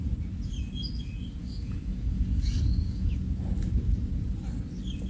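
Open-air field ambience: a low rumble of wind noise on the microphone, with a few faint bird chirps about half a second in and again near the end.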